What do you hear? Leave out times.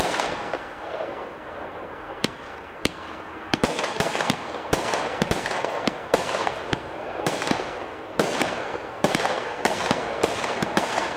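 Brothers Pyrotechnics 'Wind Up' 500-gram firework cake firing.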